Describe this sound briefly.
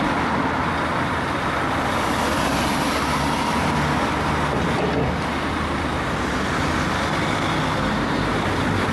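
Diesel engines of a Cat 323D tracked excavator and a tipper truck running steadily while the excavator digs and loads, with a few brief knocks.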